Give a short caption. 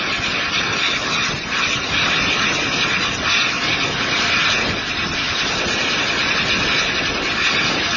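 Steady rush of wind on a microphone held out of a carriage window, over the running noise of a train hauled by the steam locomotive Tornado, an LNER Peppercorn A1 Pacific.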